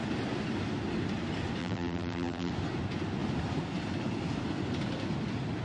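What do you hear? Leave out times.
Norfolk Southern double-stack intermodal train passing at speed: a steady, loud rumble of steel wheels on the rails with a constant rapid clatter of wheels over the rail joints.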